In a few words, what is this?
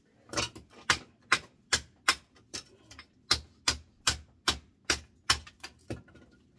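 hammer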